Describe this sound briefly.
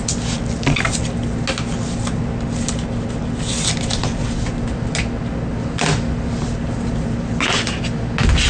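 Trading cards and clear plastic card sleeves handled by gloved hands: scattered soft clicks and rustles.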